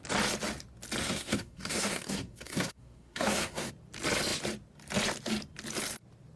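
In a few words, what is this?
slime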